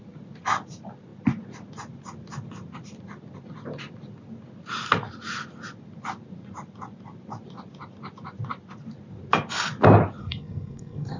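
Pigma Micron fineliner pen scratching and ticking across watercolour paper in many short strokes and dots, with a few louder clicks about five seconds in and around ten seconds in.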